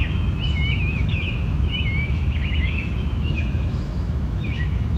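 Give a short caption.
Night chorus of many small calling animals: overlapping short, high chirps keep going without a break.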